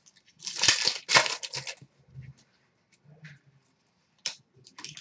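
Trading cards and a foil card pack wrapper being handled: crinkling and rustling in short bursts about half a second in and again near the end, with light ticks of cards in between.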